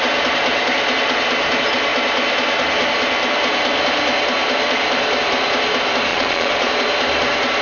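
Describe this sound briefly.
Geared-head milling machine running steadily with a whine of several steady tones from its spindle drive, as a small drill bores holes in a brass valve guide-cover.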